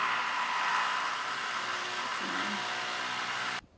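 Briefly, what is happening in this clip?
Steady drone of a small engine running close by, like someone mowing.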